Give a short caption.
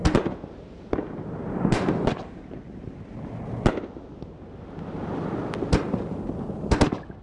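Consumer reloadable artillery shells from the Bombas de la Muerte assortment being fired in succession.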